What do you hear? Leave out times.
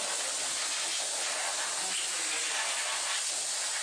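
Steady, loud hiss of a spray nozzle on a hose aimed at a bare Chevy 350 engine block.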